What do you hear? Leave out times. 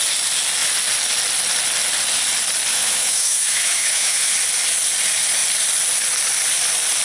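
Bacon sizzling in a cast-iron skillet over a campfire.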